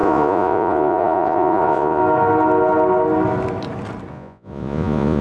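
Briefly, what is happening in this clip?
Train noise from EMD E8A passenger locomotives passing at speed.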